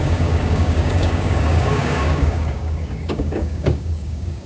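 A Toyota Sienna minivan's engine runs with a steady low hum, then shuts off about two and a half seconds in. A few light clicks follow from the van.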